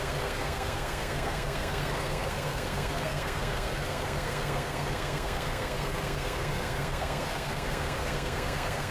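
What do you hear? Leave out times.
Steady rain ambience: an even hiss of falling water that does not change in level. A faint steady hum lies beneath it, with one higher tone pulsing gently.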